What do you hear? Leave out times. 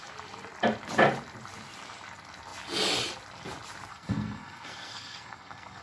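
Vegetable tagine in a clay tagine dish simmering faintly on the burner, a steady low hiss.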